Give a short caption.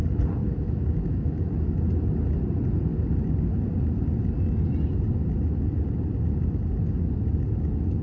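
Airbus A320 cabin noise on final approach with the landing gear down: a steady low rumble of airflow and jet engines heard from a window seat over the wing.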